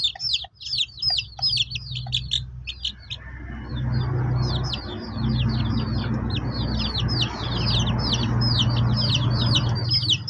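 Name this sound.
chick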